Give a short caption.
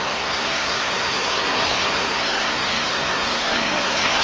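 Shallow creek water flowing steadily over a stony bed.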